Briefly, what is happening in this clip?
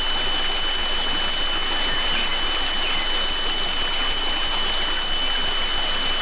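Two steady high sine tones held unchanged over the constant rush of a flowing forest stream, with faint bird chirps now and then. This is a 'healing frequency' tone layered on a nature recording.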